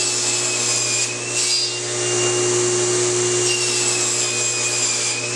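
Table saw with a Micro-Kerf40 thin-kerf blade running and ripping thin wooden strips. The steady motor hum and high blade whine sag briefly twice, about a second in and near the end, as the blade takes the cut.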